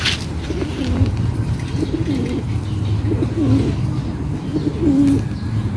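Feral pigeons cooing: about four low, warbling coos in a row.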